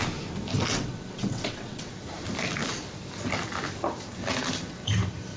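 Scattered soft knocks and thuds from movement on a theatre stage, roughly one a second, over a low steady room background.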